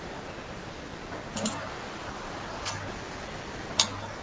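Computer mouse clicking a few times: a single click, a quick double click about one and a half seconds in, and another click near the end, over faint hiss.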